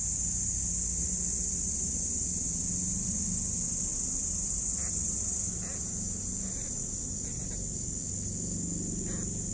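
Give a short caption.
Crickets chirring in a continuous, even, high-pitched night chorus.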